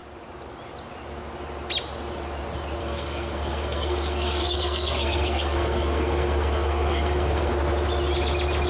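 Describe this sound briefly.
Approaching Amtrak train's GE P32AC-DM diesel locomotives, heard as a distant low rumble with a steady hum that grows louder.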